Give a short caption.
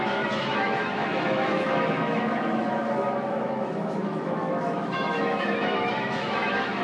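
The twelve half-muffled bells of St Paul's Cathedral (Taylor of Loughborough, 1878; tenor about 62 cwt in B flat) change ringing, a continuous stream of overlapping strokes.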